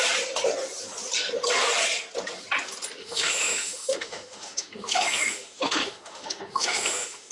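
Letterpress printing press running cards, with a noisy clatter roughly once a second over a faint steady hum.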